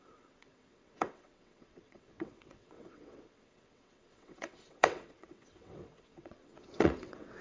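Knife blade prying and scraping at a stuck plastic screw cap on a drip coffee maker's plastic housing, with about five sharp clicks and knocks as the blade slips and catches.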